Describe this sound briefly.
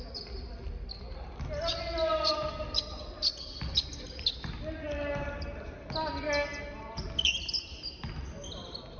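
Basketball bouncing on a wooden gym floor during live play, sharp repeated thuds, with players' voices and calls, all echoing in a large hall.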